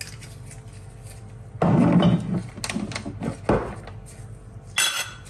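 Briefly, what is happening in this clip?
A metal spoon clinking and scraping against a stainless steel mixing bowl while stirring a chopped vegetable salad.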